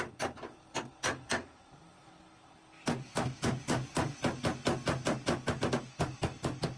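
Hand hammer beating sheet-metal truck cabin panels: a handful of separate blows, a pause of about a second and a half, then a fast, even run of about four blows a second for around four seconds, tapering to a few lighter taps near the end.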